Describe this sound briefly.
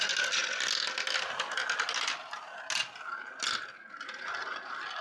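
Glass marbles rolling around a plastic marble-run funnel: a steady rolling rattle, broken by sharp clicks as the marbles knock into each other and drop through the funnel's hole. The clicks come in bursts.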